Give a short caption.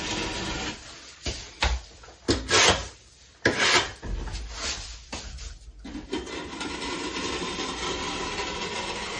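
A small hand scraper scraping and rubbing along the edge of a glass tile mosaic, cleaning excess thinset off the border. Short separate strokes come first.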